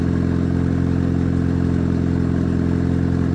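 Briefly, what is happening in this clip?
Saturn Sky Redline's 2.0-litre turbocharged four-cylinder idling steadily at its raised cold-idle speed, loud through a muffler-less Solo race cat-back exhaust and catless downpipe.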